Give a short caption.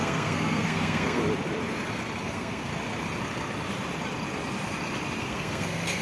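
Sinar Jaya intercity bus's diesel engine running steadily as the bus pulls out.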